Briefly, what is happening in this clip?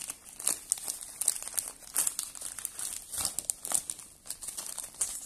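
Thin clear plastic bag crinkling as a stack of sticker sheets is handled and slid into it.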